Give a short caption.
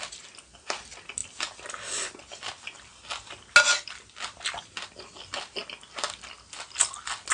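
A spoon stirring soup in an earthenware pot, scraping and clicking against the pot's sides with the broth sloshing, as seasoning is mixed into sundaeguk.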